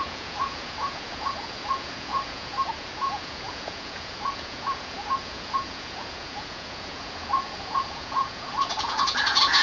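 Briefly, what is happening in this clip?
White-breasted waterhen calling.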